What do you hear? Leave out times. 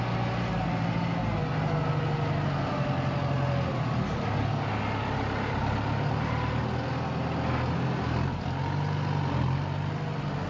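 Small battery-powered DC motors of a homemade model tractor running, a steady buzzing whine with gear and wheel rattle.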